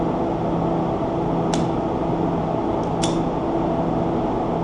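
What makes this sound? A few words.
gunshots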